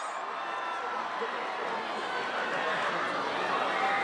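Large crowd cheering and shouting, many voices blending into a steady din with nearby chatter.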